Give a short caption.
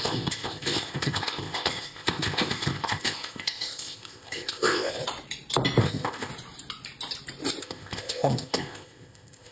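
Eating utensils clinking and scraping against dishes and bowls in quick, irregular clatter during fast eating.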